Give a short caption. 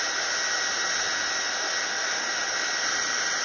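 Handheld hair dryer running steadily, blowing air through long wet hair.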